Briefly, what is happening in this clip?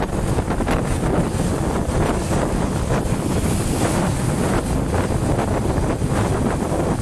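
Loud, steady wind rush buffeting the microphone of a motorcycle riding at highway speed, mixed with road noise, with a few brief surges.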